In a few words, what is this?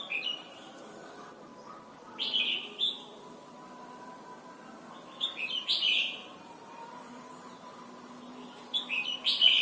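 bulbul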